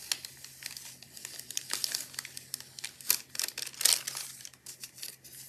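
Thin clear plastic packaging crinkling and rustling in the hands as a sticker is worked out of it, in irregular crackles.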